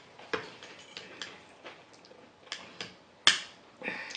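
Knife and fork clicking and scraping against a plate while cutting corned beef brisket: a scatter of light clicks, the sharpest about three and a half seconds in.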